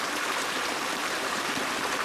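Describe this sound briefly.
Steady rush of falling water: a spring's spout and a small waterfall splashing onto rocks.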